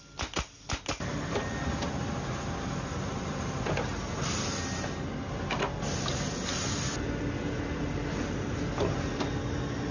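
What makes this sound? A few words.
lasting machine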